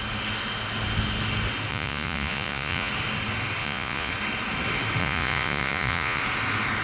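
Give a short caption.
Nissan car driving slowly over a rough hay field: a steady low rumble of engine and tyres heard from inside the cabin.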